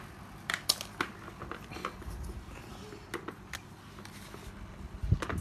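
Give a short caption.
Light clicks and knocks from handling a cordless drill, scattered irregularly.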